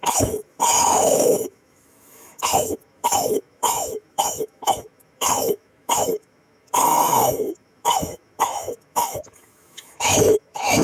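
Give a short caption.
ASMR eating sounds of green jelly being chomped and crushed: a fast, irregular series of short wet chomps and squelches.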